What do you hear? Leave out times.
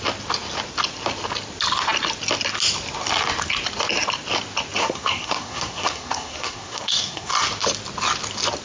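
Biting and chewing kernels off a boiled corn cob, close up: a string of short, irregular crunches with quieter chewing in between.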